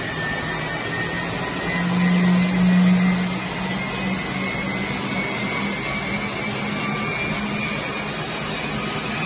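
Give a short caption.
Westinghouse J34 turbojet engine running on a test stand: a steady roar with a high compressor whine that slowly rises in pitch as the engine speeds up, over a low steady hum.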